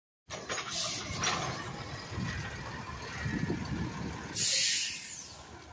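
Refuse truck running close by, its diesel engine rumbling, with a loud short burst of air-brake hiss a little under four and a half seconds in. The sound cuts in suddenly after a brief silence at the start.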